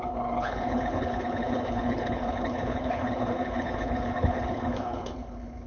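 Electric tilt-head stand mixer running at low speed, its flat beater paddle mixing flour into a wet batter. The motor note changes about half a second in, then the motor winds down and stops near the end.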